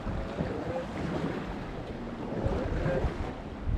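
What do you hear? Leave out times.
Swift mountain-river current rushing and splashing around an inflatable raft, with wind buffeting the action-camera microphone in a steady low rumble.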